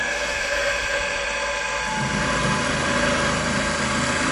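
Milling machine spindle running with a steady whine. About two seconds in, a rough low buzz joins as the drill bit is fed into the metal plate to spot the last hole.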